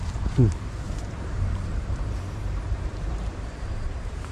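Outdoor background noise: a steady low rumble, as of wind and handling on the microphone, with a brief falling vocal sound about half a second in.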